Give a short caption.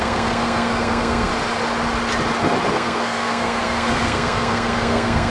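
An engine running steadily with a constant hum and a low rumble, with a few faint clicks over it.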